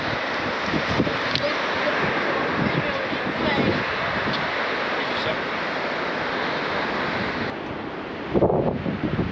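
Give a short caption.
Wind buffeting the microphone over the sound of ocean surf breaking on rocks below.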